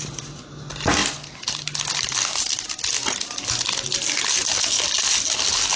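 A foil trading-card pack wrapper torn open and crinkled by hand, the crinkling starting about a second in and growing denser toward the end. Just before it, one sharp knock is the loudest sound.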